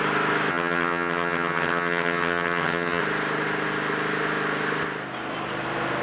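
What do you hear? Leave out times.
A machine engine running with a steady hum.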